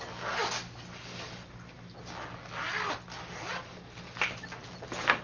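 Close rustling and brushing noises in several short bursts, with a steady low electrical hum underneath.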